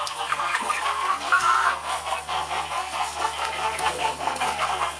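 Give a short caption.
A flock of chickens clucking, in two long spells of fast, rattling clucks with quieter scattered calls between them. A steady low hum runs underneath.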